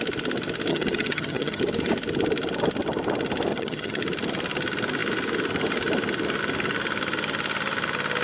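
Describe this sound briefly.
A hand tractor's single-cylinder diesel and a Kubota M6040 tractor's diesel engine working hard together to push the loaded hand tractor through deep mud, a rough knocking engine sound.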